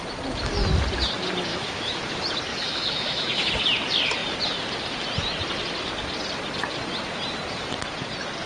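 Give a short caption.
Birds chirping faintly over quiet woodland ambience.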